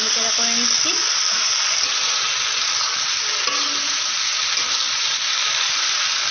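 Prawns, potato pieces and spice paste sizzling steadily in hot oil in an aluminium kadai while a spatula stirs and scrapes through them, as the masala and prawns are sautéed dry.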